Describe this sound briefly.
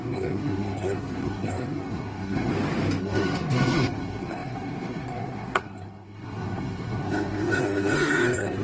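Electric dough sheeter running: its motor and conveyor belts make a steady hum as dough is fed through the rollers.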